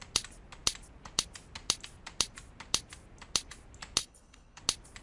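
Short, sharp hand-clap samples played back over and over, about two a second. They are a high-pass-filtered, short-envelope clap layer of a snare sound built from hand claps.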